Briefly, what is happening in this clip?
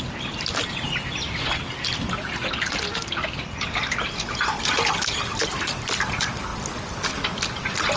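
Raw beef pieces being washed by hand in a metal basin of water: irregular splashing, sloshing and trickling, with sharp drips and wet knocks as the meat is handled.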